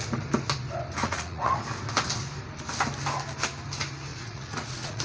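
Plastic parcel wrapping crinkling and crackling in irregular bursts as it is handled and pulled off a cardboard box by hand, over a steady low hum.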